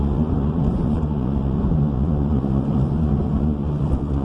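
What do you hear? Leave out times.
Steady road and engine noise of a car, heard from inside while it drives.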